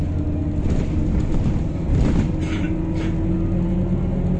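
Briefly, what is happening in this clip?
Inside a MAZ-103T trolleybus under way: a steady low rumble from the road and running gear.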